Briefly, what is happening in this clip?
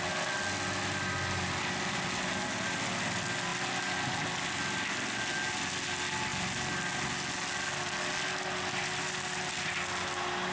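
Barko 930 forestry mulcher running at working speed, its Fecon mulching head's rotor grinding brush and wood debris at ground level. A loud, steady grinding noise with the engine's steady drone under it.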